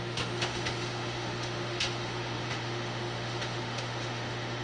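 Oster microwave oven running with a steady hum while a bag of microwave popcorn pops inside: a handful of scattered pops, the loudest about two seconds in.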